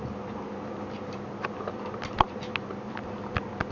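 Irregular light clicks and taps, sparse at first and then several a second from about halfway through, over a faint steady hum.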